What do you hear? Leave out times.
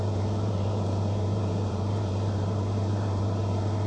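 Steady low electrical hum in a small room, with a few faint clicks of a metal spoon touching a glass baking dish as white sauce is spread.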